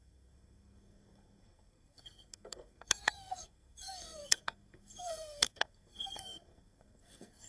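Dog whining: four short, high whimpers, each falling in pitch, coming about a second apart after a quiet start, with a few sharp clicks among them.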